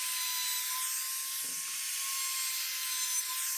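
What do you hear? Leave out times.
Compact trim router running with a steady high whine as its bit cuts along the edges of oak and pine boards.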